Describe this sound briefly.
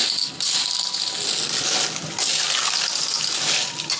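Tutut snails in their shells sizzling in a stainless steel wok while being stirred with a metal spatula, the shells clicking and scraping against the pan.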